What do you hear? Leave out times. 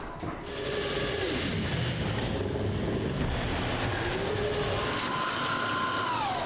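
High-power electric go-kart motor whining at full throttle, with the drive tyres spinning and scrubbing on a concrete floor.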